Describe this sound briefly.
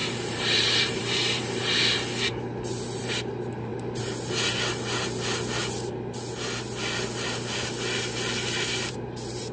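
Steady hum of an airbrush compressor.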